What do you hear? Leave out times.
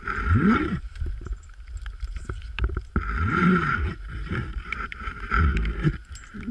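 Rope-climbing gear clicking and rattling as a climber ascends a single rope, over a steady low rumble of wind and handling on the microphone.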